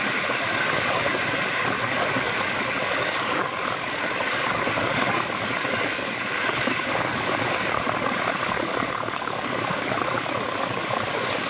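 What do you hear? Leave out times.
Airbus AS350B3 AStar helicopter running on the ground with its main rotor turning: steady engine and rotor noise with a steady high whine over it.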